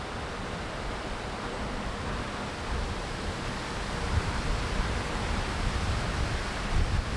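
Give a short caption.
Gusty wind blowing over the microphone.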